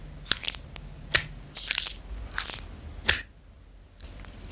Sound effects > Other
Slime moving: slow-moving, squishy, squash, wet, squelching. Slime moves with a slurping sound, slowly, multiple times. Gelatinous. Recorded with iPhone. The sound was processed to eliminate background static. Recorded using slime mixing with dough being smacked against plastic wrap.